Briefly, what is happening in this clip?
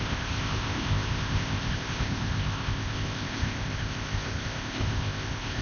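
Small propeller plane's engine running steadily at climb power through the takeoff roll and climb out, heard from inside the cabin with loud, steady wind rush through the open jump door.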